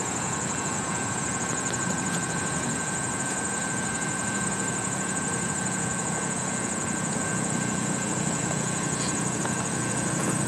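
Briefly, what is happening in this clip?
Steady, high-pitched trilling of insects in tall grass and weeds, with a couple of faint clicks.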